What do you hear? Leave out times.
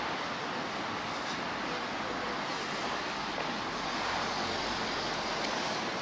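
Road traffic on a city street: cars passing with a steady rush of engine and tyre noise.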